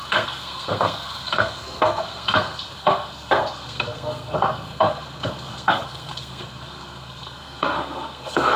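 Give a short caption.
Chopped ingredients frying in a saucepan, a steady sizzle under repeated sharp clinks and scrapes of a metal spoon stirring against the pan.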